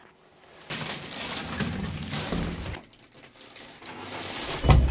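Front door and inner glass-panelled door being opened and passed through: handling and rustling noise, with one heavy thump about four and a half seconds in.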